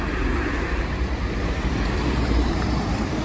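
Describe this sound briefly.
Electric VDL Citea LLE-115 buses and other road traffic driving past, mostly tyre and road noise, in several short clips that change suddenly.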